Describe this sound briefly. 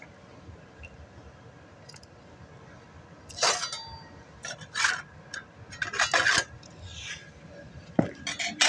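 A hard tool scraping and clinking against a concrete floor in short, irregular strokes.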